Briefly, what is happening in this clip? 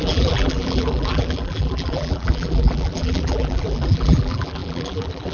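Boat's engine running with a steady low rumble under a hiss of water and wind on the microphone, with a few light clicks and knocks.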